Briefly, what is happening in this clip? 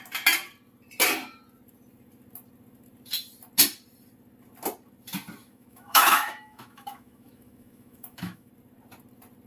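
Steel kitchen vessels, lids and utensils clinking and knocking as they are handled on a counter.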